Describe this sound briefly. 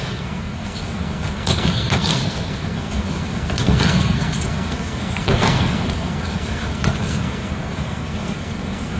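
Aikido breakfalls.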